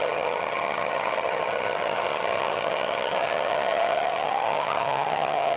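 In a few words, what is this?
siren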